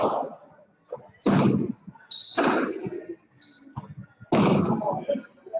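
Jai alai ball (pelota) smacking hard against the fronton's walls and floor in a rally: four loud cracks, each trailing off in the court's echo, with a few short high squeaks between them.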